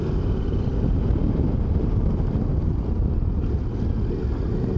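Motorcycle riding along at low speed, its engine running under a loud, steady low rumble of wind on the microphone.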